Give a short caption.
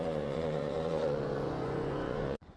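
Motorcycle engines running as the bikes ride off.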